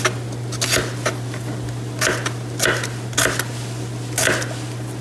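Kitchen knife dicing green bell pepper on a plastic cutting board: irregular sharp knocks of the blade striking the board, unevenly spaced, over a steady low hum.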